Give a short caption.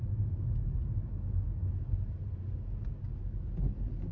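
Car driving in the rain.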